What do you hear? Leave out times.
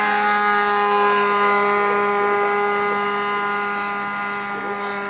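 Radio-controlled model airplane's engine and propeller running steadily at high power through the takeoff and climb-out.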